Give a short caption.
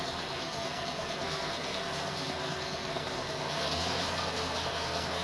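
1934 Packard Eight's straight-eight flathead engine starting cold after six weeks parked, with no priming.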